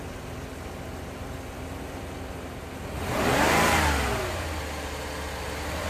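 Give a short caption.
Mercedes-Benz W126's engine idling.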